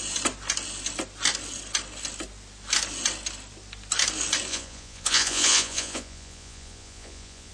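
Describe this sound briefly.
Desk telephone being handled: scattered clicks and knocks.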